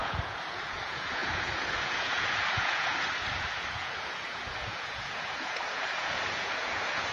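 Sea surf washing on the shore, a steady rushing hiss that swells and ebbs over a few seconds, with low gusty rumbles of wind on the microphone.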